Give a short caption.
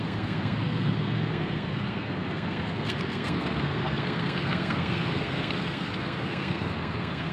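Steady rushing of flowing river water.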